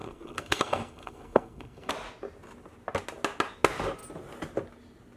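Stiff clear plastic clamshell blister packaging being handled and pried open, crackling with irregular sharp snaps and clicks. The noise dies down in the last second or so.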